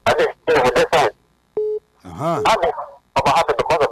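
Voices over a phone-in line, broken about two seconds in by a short, steady telephone beep, then a drawn-out voiced sound that rises and falls in pitch before the talk resumes.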